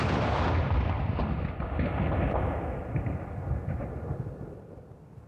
Sound effects > Natural elements and explosions
Illegal Explosion
Loud but pretty and extremely likely forbidden (verboten) piece of fireworks used by a group on Jan 1st 2026 4AM in a Berlin park, surprisingly isolated. There was clipping at the start my phone making it freak out and mute itself for a fraction of a second, at least that's what I think happened. Auto ducking and all. It was quite annoying. Also, the phone was pointing with one mic towards the source (25m?) and the other towards me. This mixed down version is much better on the ears. Recording device: Motorola Moto G34 5G. Mixed down to mono in Audacity, limiter applied.
explosion, bang, world-ender, fireworks, illegal, nye, explosive, tnt, explosives